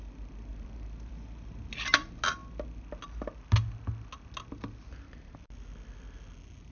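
Small metallic clicks from handling a Rolleiflex Standard twin-lens camera: a quick cluster about two seconds in, then a louder knock with a dull thud as the camera is set down on the mat, followed by a few fainter clicks.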